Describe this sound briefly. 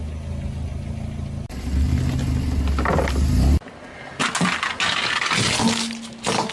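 Eggs cracking and crunching under a car tyre as it rolls over trays of them.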